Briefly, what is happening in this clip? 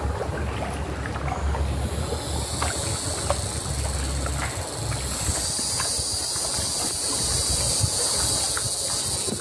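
Canoe gliding through calm water, with scattered paddle splashes and knocks against the hull.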